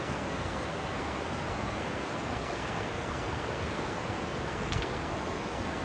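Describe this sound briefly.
Steady rushing of the Carbon River, a glacial meltwater river running over a rocky bed.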